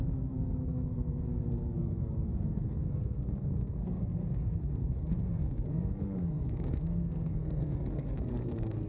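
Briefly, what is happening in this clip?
Kawasaki ZX-10R inline-four sport bike slowing from high speed, its engine note falling steadily in pitch under heavy wind rush.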